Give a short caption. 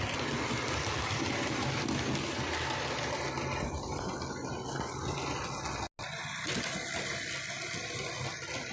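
Model railway locomotive running on track: a steady whirring of its small electric motor and wheels, with a few sharp clicks over rail joints and points.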